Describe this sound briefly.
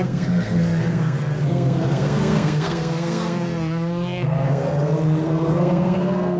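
Subaru Impreza WRX STI's turbocharged flat-four engine revving hard, its pitch climbing and dropping again and again as the car is driven through the gears at racing pace.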